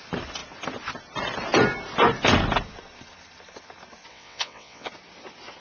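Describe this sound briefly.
A troublesome door being banged and rattled.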